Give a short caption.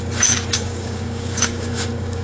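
A few light clicks and clinks.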